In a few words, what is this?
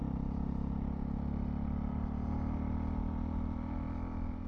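motorcycle engine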